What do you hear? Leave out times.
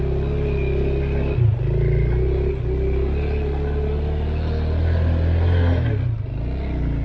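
All-wheel-drive off-road motorcycle's engine running under load on a rutted dirt track, its note rising and falling with the throttle.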